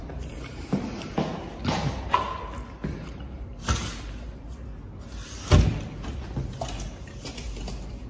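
Scattered knocks and thumps of things being handled and set down on a table, with a heavy thud about five and a half seconds in.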